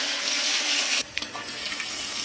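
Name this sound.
sink tap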